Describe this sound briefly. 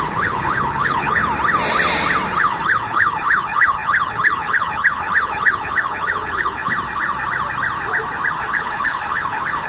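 Emergency vehicle siren sounding continuously in a fast, even up-and-down warble.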